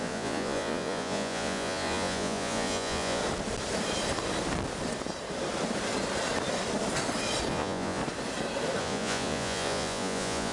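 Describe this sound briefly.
Enclosed autorack freight cars rolling past close by: a steady, loud rumble of steel wheels clicking along the rails.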